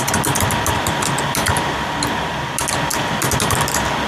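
Computer keyboard typing: quick, uneven keystrokes as an email address is entered, with a pause of about a second midway.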